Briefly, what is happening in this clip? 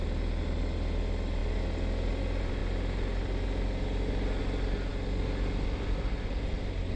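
Motorcycle cruising at around 60 km/h, its engine and rush of wind heard as a loud, steady low rumble through a handlebar-mounted action camera's microphone.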